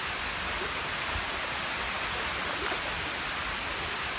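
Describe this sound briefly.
Steady rushing of a flowing stream, with a few faint splashes of someone wading through it.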